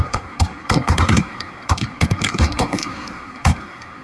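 Computer keyboard typing: irregular runs of keystrokes in short bursts, ending with a single key press a little before the end.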